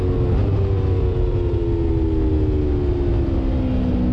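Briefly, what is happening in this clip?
Aprilia Tuono V4 Factory's V4 engine running hard on a racetrack.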